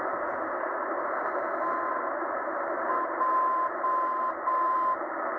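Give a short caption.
Morse code (CW) signal on 4251 kHz received on a Tecsun H-501x shortwave radio in upper sideband mode: a keyed beep tone of dots and dashes over steady band hiss and static.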